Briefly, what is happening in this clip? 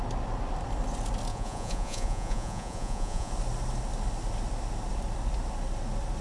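Car engine idling, heard from inside the cabin as a steady low hum, with a few faint clicks.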